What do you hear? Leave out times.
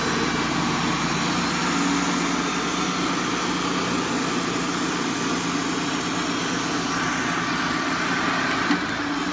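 Wood-Mizer LT35 portable band sawmill running steadily, its engine driving the band blade through a wide log.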